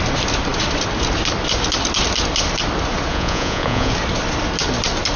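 Flint struck against a marcassite nodule to throw sparks for fire-lighting: two quick runs of sharp clicking strikes.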